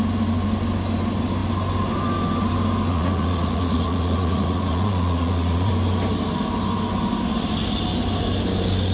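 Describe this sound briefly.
Heavy diesel truck engines running under load as they climb a steep hairpin bend, a steady low drone throughout.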